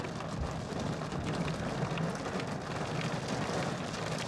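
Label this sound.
rain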